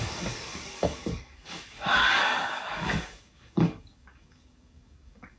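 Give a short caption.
A person moving about and settling onto a bed, with a few soft thumps and rustles.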